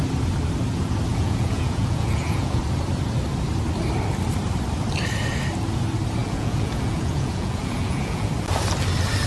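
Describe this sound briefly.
Footsteps brushing and crunching through frosty grass and dry fallen leaves at an uneven pace, over a steady low rumble.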